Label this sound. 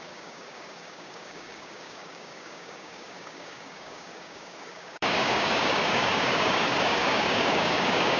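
stream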